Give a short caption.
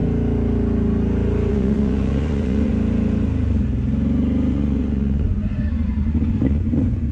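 Kawasaki Brute Force 750 ATV's V-twin engine running under throttle as the quad wades through deep water. Its pitch rises and falls with the throttle.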